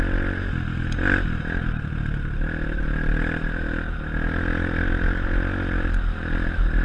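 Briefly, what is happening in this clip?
Honda CRF150F's single-cylinder four-stroke engine being ridden on a dirt trail, revving up and easing off again and again as the rider works the throttle and gears. The bike's chassis rattles over the bumpy ground.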